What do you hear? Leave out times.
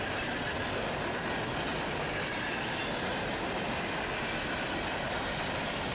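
Freight train's open-top hopper cars rolling past: a loud, steady rumble and clatter of steel wheels on the rails, with a thin, wavering squeal from the wheels on and off.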